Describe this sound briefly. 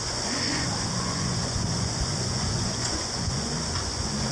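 Bamboo culms creaking and groaning as they press and flex against each other in a crowded grove, over a steady high hiss.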